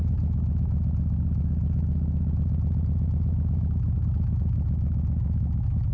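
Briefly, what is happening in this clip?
Harley-Davidson Softail's 124 cubic inch S&S Evo V-twin engine running loud at low city speed.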